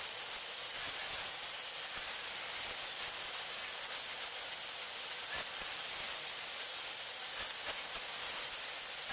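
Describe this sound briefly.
Band saw running and cutting through a block of wood, a steady hiss.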